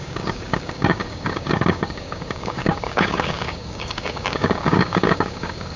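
Footsteps crunching over loose river-bank cobbles and gravel, uneven steps with stones clicking and grinding underfoot.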